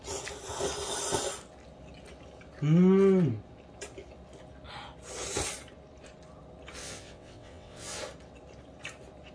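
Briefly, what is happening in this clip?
A person eating tofu noodles.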